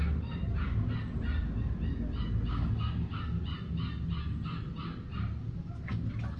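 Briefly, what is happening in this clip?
Small puppy whimpering and yipping while being bathed in a bucket of water.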